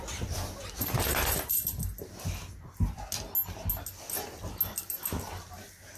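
Large Presa Canario dogs shifting about against a person on a sofa: rustling and a loud burst of movement noise about a second in, then scattered light metallic clinks from their collar buckles and studs.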